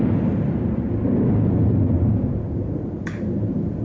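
Thunder: a loud, deep rumble that slowly fades, swelling again about one and a half seconds in.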